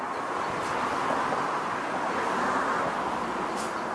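Road traffic noise from a vehicle passing, swelling to a peak over the first couple of seconds and easing off near the end.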